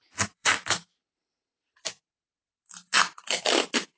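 Masking tape being peeled and unwound off a graphite fly rod blank, as a tape arbor is taken off: a series of short ripping sounds, a few at first and then a quick run of them near the end.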